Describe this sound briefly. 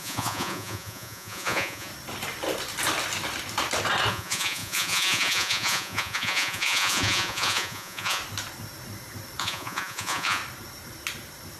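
Kitchen handling sounds: irregular clicks and knocks of bowls and utensils on a stone counter, with several bursts of crinkling from a plastic food packet.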